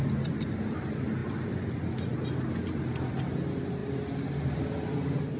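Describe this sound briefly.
A vehicle engine running steadily with a low rumble.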